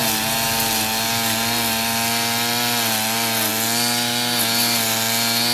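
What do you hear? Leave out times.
Two-stroke gas string trimmer running at high throttle, its engine note wavering slightly in pitch as the line cuts through tall, thick grass.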